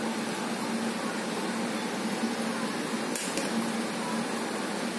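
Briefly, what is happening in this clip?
Steady whooshing fan noise with a constant low hum from a running room air cooler.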